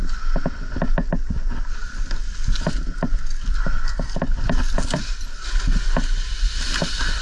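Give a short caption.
Irregular knocks, scrapes and jangling of tree-climbing gear on a Mexican fan palm trunk: climbing rope, harness hardware and the dry leaf bases of the trunk knocking together as the climber shifts position, over a steady background hum.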